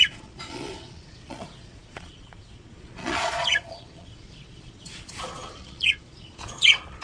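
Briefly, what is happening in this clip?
Budgerigars chirping and chattering in short, scattered calls with quick rising and falling notes, with sharp clicks now and then.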